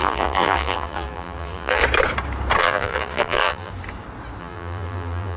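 Handling noises from a small plastic pot of pop-up baits being rummaged through: rustling and light rattling, then three short, sharp clicks in the middle of the stretch.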